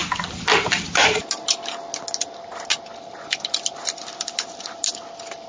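Scattered light clicks and taps from handling spark plug wires and their plastic routing clips while the wires are tucked into place.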